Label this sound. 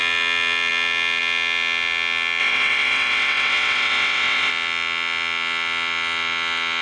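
electric motor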